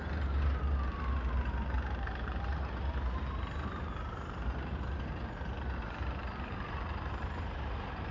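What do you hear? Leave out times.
City traffic rumble.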